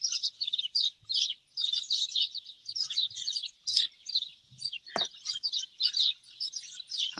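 Flock of small wild birds chirping and twittering from the trees, many short high calls overlapping continuously.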